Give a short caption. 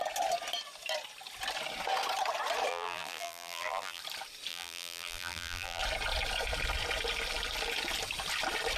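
A quiet steady hiss.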